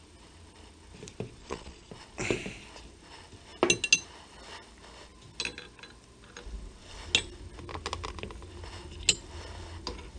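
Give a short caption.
Metal lathe parts and hand tools clinking and knocking against the cast-iron bed of a WEN 3421 wood lathe as they are handled during assembly: irregular clicks and clanks.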